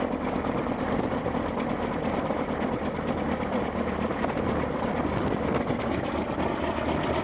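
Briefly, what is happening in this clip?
Two Shvetsov ASh-82T radial piston engines of an Ilyushin Il-14 running together on the ground, a steady loud drone.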